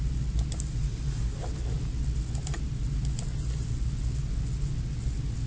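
A few scattered computer mouse clicks over a steady low hum, with a sharper click near the end.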